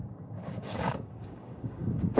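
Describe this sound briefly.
Scattered knocks and clicks of things being handled.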